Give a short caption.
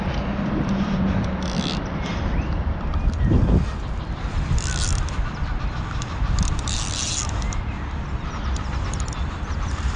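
Wind buffeting the microphone on the bank while a carp is played on a bent rod.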